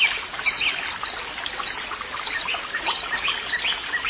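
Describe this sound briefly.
Nature ambience of birds singing and chirping over running water.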